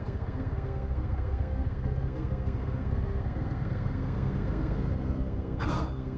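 Honda CRF300 Rally's single-cylinder engine running steadily as the motorcycle rides along. A brief burst of noise comes about five and a half seconds in.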